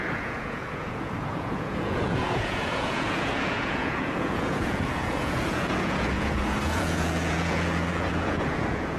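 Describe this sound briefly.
JR Shikoku 8600 series electric train passing through station trackwork.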